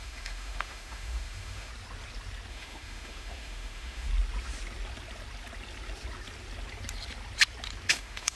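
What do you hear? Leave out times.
Boots stepping over dry branches and leaves on a forest floor.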